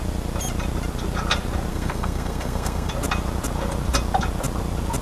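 Scattered faint clicks and light taps of hand work on the car's underside, over a steady low hum.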